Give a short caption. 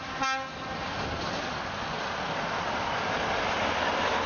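Semi-truck tractor units driving past with their diesel engines running, sounding their air horns.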